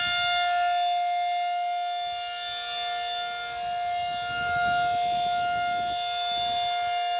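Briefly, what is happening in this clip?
Federal Signal 2001 DC electromechanical outdoor warning siren sounding a steady held wail during a siren test.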